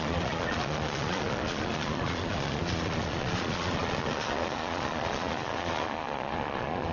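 A freight train of hooded steel-coil wagons rolling past at close range, its wheels clicking in a steady rhythm over the rail joints. The sound eases off near the end.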